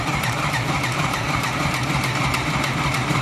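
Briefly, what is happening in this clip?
Small Singer kids' electric sewing machine running steadily, its needle stitching through cotton fabric with a fast, even clatter over the motor's hum.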